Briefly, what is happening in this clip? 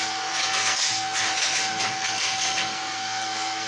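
A welding machine's cooling fan running with a steady hum.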